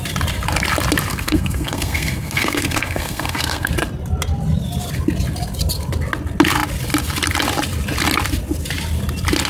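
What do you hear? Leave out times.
Hands squeezing and crumbling a water-soaked sand-cement block in a basin of water: irregular wet crunching and crackling, with squelches and small splashes.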